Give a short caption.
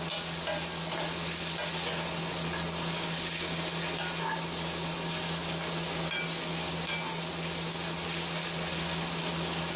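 Beef liver pieces frying in a cast-iron pot, sizzling steadily with scattered small pops and crackles, while being stirred and scraped with a wooden spatula.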